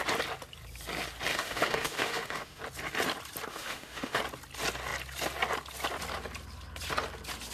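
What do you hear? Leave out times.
Steel-wool scrubber rasping over a snake's scaly skin in a basin of soapy water, with quick repeated scrubbing strokes and splashing.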